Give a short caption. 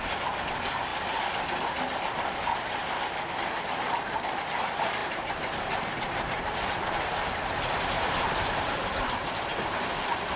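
Zetor diesel tractor running as it pulls a Ransomes Underhaug potato harvester through the row. The harvester's chain webs and elevators give a steady, dense clatter.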